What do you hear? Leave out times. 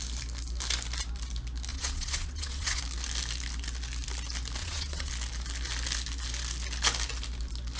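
Clear plastic wrapper of a football trading card pack crinkling and tearing as it is opened by hand, with small clicks and rustles from the cards being handled, over a steady low hum.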